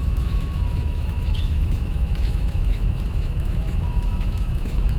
Taipei Botanical Garden, Taiwan - In the Park
in the park, Sony PCM D50 + Soundman OKM II
4 June, ~17:00